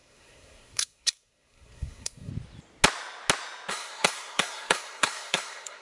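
Beretta 950 .25 ACP pocket pistol fired eight times in a quick, even string, about three shots a second, starting about three seconds in. A few sharp metallic clicks of the pistol being handled come before the shots.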